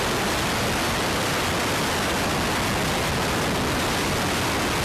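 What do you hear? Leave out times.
Steady, loud wind rushing over the microphone of a Bajaj Pulsar 180 motorcycle riding at speed, with road and engine noise buried in the rush.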